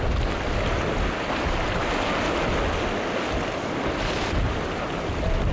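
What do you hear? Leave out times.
Wind buffeting the microphone in uneven gusts over the wash of choppy surf.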